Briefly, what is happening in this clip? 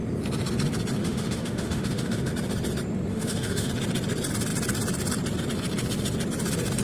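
A toothbrush scrubbing teeth with a steady, rapid, scratchy brushing sound.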